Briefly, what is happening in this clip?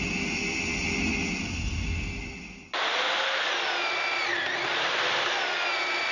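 Corded hammer drill boring a spade bit down through nail-studded lumber. The motor's pitch dips and recovers again and again as the bit bites and frees.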